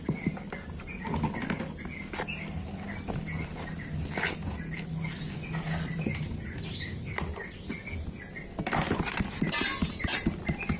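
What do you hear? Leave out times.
Corn fritter batter being mixed as flour is added.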